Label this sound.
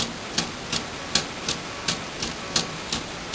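clock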